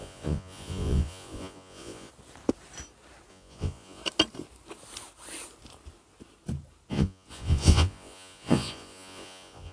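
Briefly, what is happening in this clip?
Irregular knocks, scrapes and footsteps of hands-on work.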